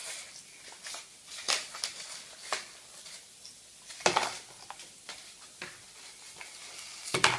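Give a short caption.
A cardboard tube knocking and scraping on a wooden table as an African grey parrot handles it with its beak, with scattered light taps and clicks. Three louder hollow thumps stand out.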